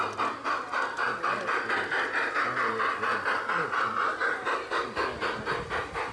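G-scale model steam locomotive chuffing steadily while running, about four even chuffs a second.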